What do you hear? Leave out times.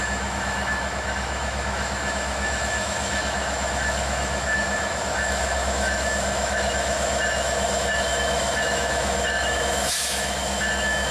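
Five Union Pacific diesel locomotives hauling a freight train at slow speed, their engines a steady low drone with high steady whines, growing somewhat louder as they draw near and pass.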